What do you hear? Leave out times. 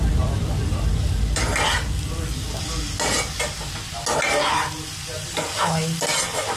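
Spatula stirring and scraping cabbage, potato and fish head in a nonstick kadai, in irregular strokes, with the food frying lightly in the hot pan.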